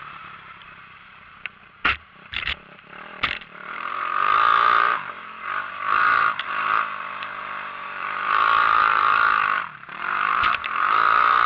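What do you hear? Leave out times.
Xinling 250 cc off-road buggy heard from the driver's seat, its engine revving up hard in repeated surges.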